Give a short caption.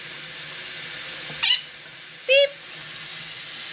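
Quaker parrot (monk parakeet) mimicking a beep.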